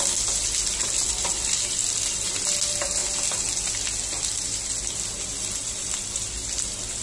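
Onion pieces sizzling in hot oil with cumin seeds in a nonstick frying pan, stirred with a wooden spatula that gives small knocks and scrapes against the pan. The sizzle is loudest at first and slowly eases off.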